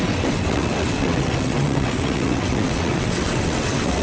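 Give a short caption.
Freight cars of a mixed freight train rolling past: a steady rumble and clatter of steel wheels on the rails.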